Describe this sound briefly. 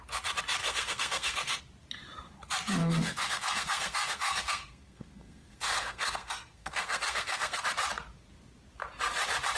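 Hand sanding of laser-cut wooden wing ribs with sandpaper.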